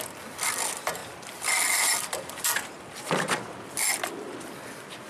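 Heavy fishing reel ratcheting in about eight short, irregular spurts while the rod is under load from a hooked goliath grouper.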